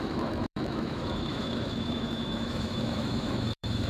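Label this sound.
street noise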